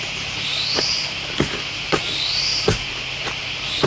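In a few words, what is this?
digging bar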